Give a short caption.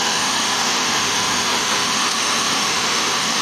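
Electric drill clamped in a jig running steadily at speed, spinning a golf club ferrule on a mandrel while a blade is held against it to shape the ferrule and true it round.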